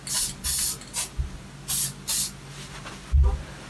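Grumbacher final fixative aerosol can giving five short test sprays, each a quick hiss. A single loud thump follows about three seconds in.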